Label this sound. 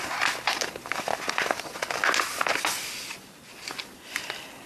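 rustling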